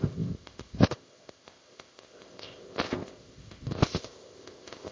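Wooden spatula knocking and scraping against a nonstick kadhai while stirring tomatoes frying in oil: a few sharp knocks near the start, the loudest about a second in, and more at about three and four seconds.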